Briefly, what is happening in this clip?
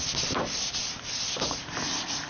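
Whiteboard eraser being wiped across a whiteboard in a series of quick rubbing strokes.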